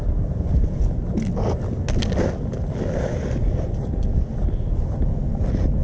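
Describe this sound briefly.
Wind buffeting the microphone: a steady low rumble.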